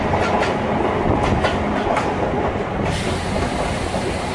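Indian Railways passenger train rolling past a station platform: a steady rumble of wheels on rail with a few faint clicks, and a higher hiss that joins about three seconds in.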